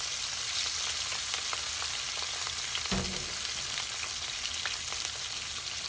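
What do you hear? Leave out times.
Pieces of catla fish frying in hot oil in a pan.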